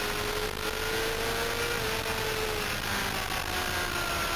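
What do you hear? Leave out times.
Sport motorcycle engine heard onboard at track speed under heavy wind rush on the microphone.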